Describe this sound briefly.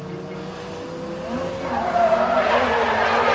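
Two drift cars sliding through the corners, their engines revving up and down under loud tyre skidding and squeal.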